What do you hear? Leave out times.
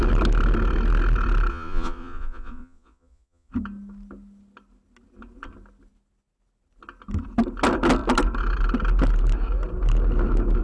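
Loud, steady wind rush and rolling noise on a bicycle-mounted camera's microphone while riding.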